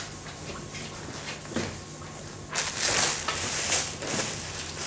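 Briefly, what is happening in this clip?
Chalkboard being wiped with a sponge eraser: uneven rubbing strokes.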